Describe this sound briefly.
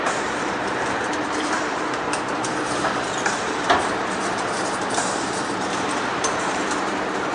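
Giant metal lathe running in a heavy machine shop.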